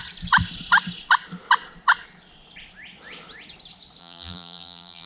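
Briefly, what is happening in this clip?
Wild turkey calling.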